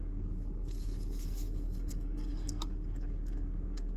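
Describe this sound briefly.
Steady low hum of a car idling, heard from inside its cabin.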